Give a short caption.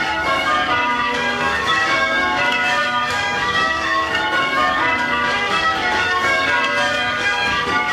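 A ring of eight church bells, mostly modern Whitechapel castings with a tenor of about 7 cwt in B, rung full-circle in Surprise Major change ringing. The bells strike in a steady, continuous stream of changes, one after another.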